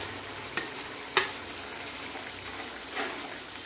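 Prawns scraped from a steel bowl into a wok of simmering curry and stirred in with a wooden spatula: a steady sizzle with a few knocks of the spatula and bowl against the pan, the sharpest about one and a half seconds in.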